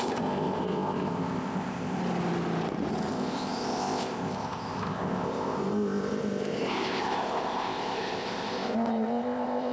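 Race car's engine on track, its pitch dropping over the first couple of seconds as it slows, then climbing steadily through the second half as it accelerates.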